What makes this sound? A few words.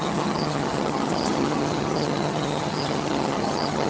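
cricket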